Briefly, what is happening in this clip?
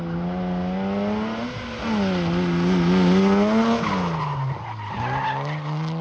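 Rally cars' engines revving up and dropping back again and again as they accelerate, shift and brake round a tight course.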